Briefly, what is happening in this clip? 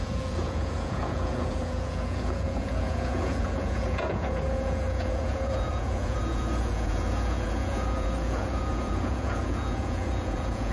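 Komatsu PC200 hydraulic excavator's diesel engine running steadily while it digs, with occasional sharp clanks from the machine at work.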